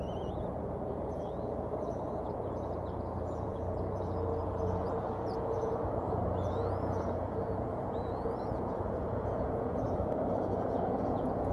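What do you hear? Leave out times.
Outdoor ambience: a steady low rumble that slowly grows louder.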